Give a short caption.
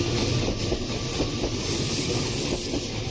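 Red Meitetsu electric trains running past, wheels clattering over the rail joints.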